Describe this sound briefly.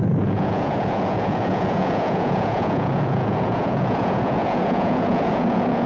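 Film soundtrack of a test rocket launching.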